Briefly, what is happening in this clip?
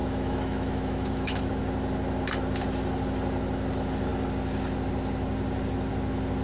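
Steady hum of a running 486 desktop PC with its case open, its fans and drives holding several fixed tones. A few sharp keyboard key clicks cut through it.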